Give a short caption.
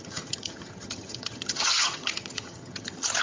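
Wax paper wrapper of a 1990 Donruss baseball card pack being torn open and crumpled.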